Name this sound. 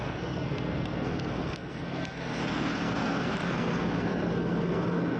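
diesel engine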